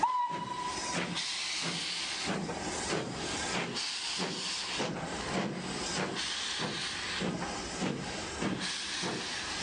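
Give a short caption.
LNER B1 4-6-0 steam locomotive No. 61306 pulling away with its train: exhaust beats from the chimney that come faster as it gathers speed, over a steady hiss of steam from around the cylinders.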